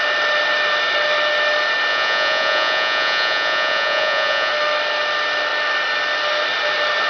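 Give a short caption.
CNC router spindle running at high speed with a steady high-pitched whine over a rushing hiss, its small bit carving a wooden blank held in the rotary axis.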